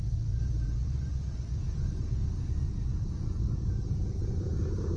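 A fifth-generation Camaro 2SS's 6.2-litre V8 with a Borla cat-back exhaust, a steady low rumble heard from inside the cabin as the car rolls along at low speed.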